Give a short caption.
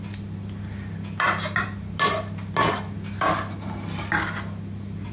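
Metal spoon stirring a liquid egg mixture in a stainless steel mixing bowl, clinking sharply against the sides in runs of several strikes with pauses between. A faint steady low hum sits underneath.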